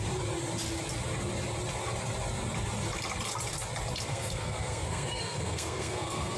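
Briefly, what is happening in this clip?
Grated coconut being kneaded and squeezed by hand in a pot, the pressed coconut milk splashing and trickling into it, with wet squelching and many small sharp clicks throughout.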